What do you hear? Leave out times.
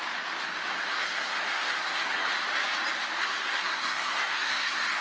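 Aluminum coal cars of a freight train rolling past: steady noise of steel wheels on rail, with faint repeated clicks from the wheels over the rail joints.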